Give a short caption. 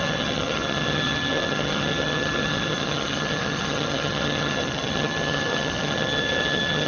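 Kitamura Mycenter 3XiF CNC vertical machining center running: a steady hum with several high whining tones and a faint regular pulsing underneath, as its table traverses along the X axis.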